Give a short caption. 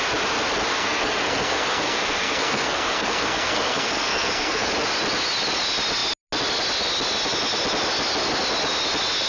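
A dense, continuous barrage of festival fireworks and firecrackers, very loud and overloading the recording.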